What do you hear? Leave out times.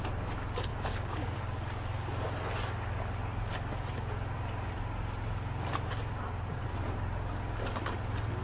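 A small engine running steadily at a constant pitch, a low drone, with scattered light clicks and knocks over it.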